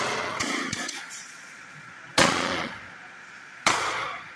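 A long white PVC pipe slammed hard against a concrete floor in a strength test, banging and ringing out without breaking. Three heavy strikes about a second and a half apart, with a couple of smaller bounces just after the first.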